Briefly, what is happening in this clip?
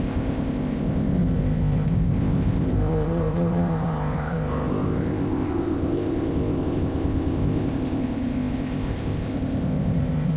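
Spec Miata's four-cylinder engine running hard on track. Its note climbs with acceleration and drops back at gear changes and lifts, several times over.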